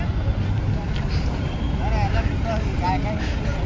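Wind buffeting the microphone, a heavy, uneven low rumble. Faint voices can be heard beneath it about halfway through.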